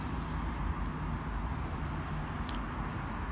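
Outdoor ambience: a steady low rumble of wind and distant road traffic, with a few faint high bird chirps scattered through.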